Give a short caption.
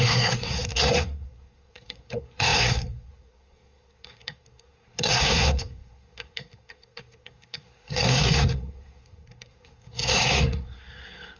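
Steel saw file rasping across the teeth of a 10-point-per-inch Disston hand saw, one tooth gullet at a time during sharpening.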